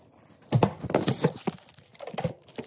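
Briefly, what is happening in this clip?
Close rustling and crinkling handling noise as the phone is picked up and moved, with cloth and fingers rubbing right at the microphone.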